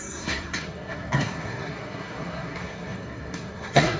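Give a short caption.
Automated side-loader garbage truck working the street, heard through window glass: its diesel engine runs steadily under a whine that rises and falls.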